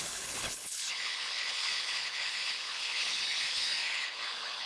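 Electric welding arc sizzling in a steady hiss as a wheel bracket is welded onto a steel cart frame.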